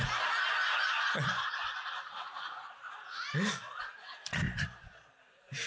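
A group of people bursting into laughter all at once, the laughter fading over a few seconds, with a few single laughs standing out later.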